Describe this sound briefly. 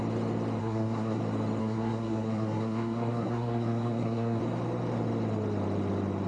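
Valtra 8400 tractor's six-cylinder diesel running steadily under load, heard close to the exhaust stack.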